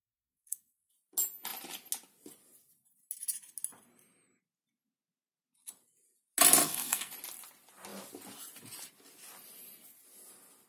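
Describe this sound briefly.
Cordless drill running in several short bursts, the last and longest while drilling through the bottom of an enamelled steel pot to open the hole for a rivet. A few small clicks of handling come first.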